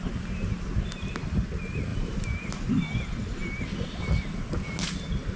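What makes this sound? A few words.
bird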